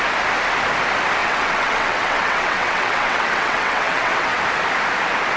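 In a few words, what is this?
applause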